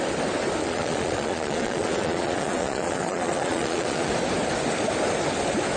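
Shallow rocky river flowing steadily over a riffle between boulders, a constant, even rush of water.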